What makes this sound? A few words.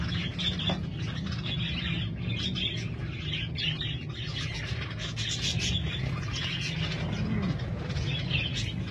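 budgerigar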